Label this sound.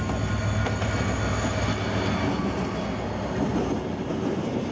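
train horn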